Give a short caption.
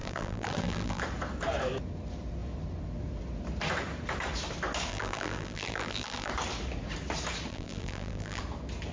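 Table tennis rally: a celluloid ping-pong ball clicking back and forth off the paddles and the table in quick runs, with short pauses between points.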